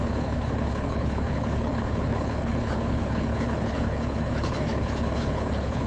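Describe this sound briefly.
Caterpillar C13 ACERT diesel engine of a 2009 NABI 40-foot transit bus, heard from the rear seats inside the bus, running at a steady pitch.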